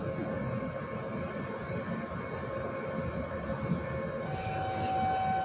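Regional electric train at a station platform, with a steady rumbling running noise and faint hum. About four and a half seconds in, a steady high whine starts up.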